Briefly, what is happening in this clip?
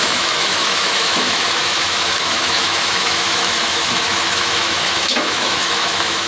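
Eggs frying in oil and dark sauce in a nonstick wok: a steady loud sizzle, with the spatula scraping and pushing in the pan now and then.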